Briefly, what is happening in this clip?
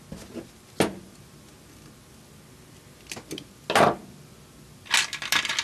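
Hands working wires and a wire stripper on a wooden workbench: small clicks and taps.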